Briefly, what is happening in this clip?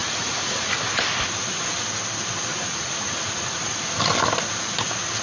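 A few sharp knocks over a steady background hiss.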